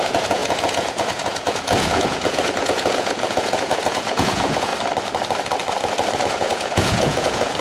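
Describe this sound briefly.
A Sanseverese fireworks battery going off.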